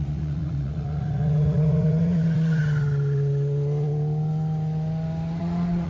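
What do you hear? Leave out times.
Sport motorcycles ridden through a hairpin bend, their engines revving, with the pitch rising as they accelerate out of the curve. The sound breaks off abruptly a few times where one pass ends and the next begins.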